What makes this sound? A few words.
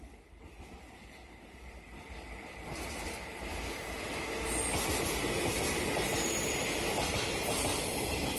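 freight train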